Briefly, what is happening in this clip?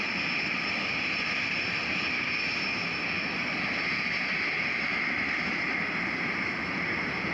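Cessna 510 Citation Mustang's twin Pratt & Whitney PW615F turbofans running at taxi power as the jet rolls away.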